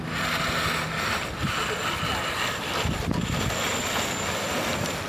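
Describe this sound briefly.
Wind buffeting the microphone over the wash of water on the bay.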